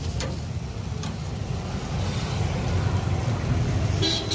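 Chicken pieces sizzling on a charcoal grill while metal tongs click against the grate, over a steady low rumble of road traffic. Two short, sharper sounds come near the end.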